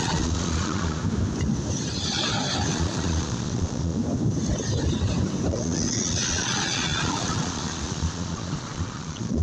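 Sea waves washing, their hiss swelling about two and a half and six and a half seconds in, over a constant low rumble of wind buffeting the microphone.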